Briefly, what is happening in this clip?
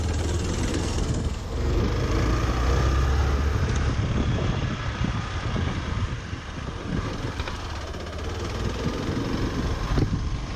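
Hero XPulse 200's single-cylinder engine running under a rider on a rough dirt trail, its level rising and falling with the throttle.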